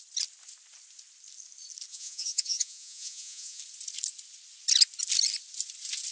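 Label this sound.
awning fabric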